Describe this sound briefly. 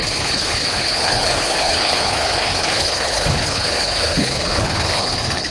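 Electric demolition hammer chipping cement out of a steel boat's keel bilge: a steady, rapid hammering with a high motor whine.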